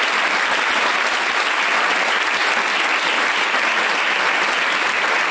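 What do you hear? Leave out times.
Audience applauding, steady and sustained.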